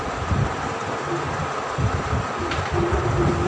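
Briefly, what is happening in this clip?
Chalk writing on a blackboard, with a few faint taps and scrapes, over a steady background noise with an uneven low rumble.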